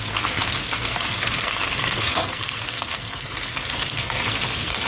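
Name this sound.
frying pan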